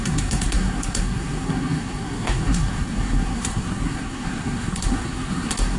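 Computer mouse button clicks: a quick run of about eight clicks in the first second, then single clicks every second or so and a close pair near the end, over faint low room hum.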